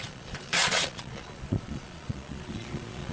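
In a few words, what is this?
chainsaw file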